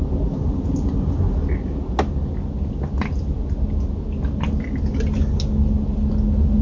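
A person drinking milk from a plastic bottle: a few small clicks and faint swallowing sounds.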